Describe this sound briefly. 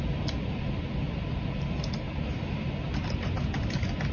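Office desk work.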